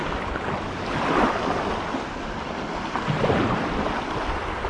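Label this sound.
waves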